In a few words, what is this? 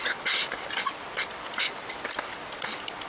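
pliers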